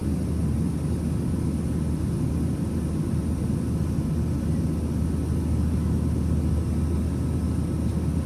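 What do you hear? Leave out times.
Boeing 737-900ER in flight, heard inside the cabin over the wing: steady low rumble of its CFM56-7B engines and the airflow, with faint steady whine tones above it.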